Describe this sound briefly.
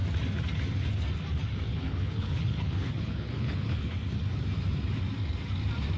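Small tourist train running along its rail track, heard from an open passenger car as a steady low rumble.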